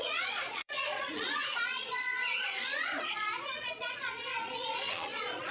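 Several young children chattering and calling out over one another in high voices, with a brief break in the sound just under a second in.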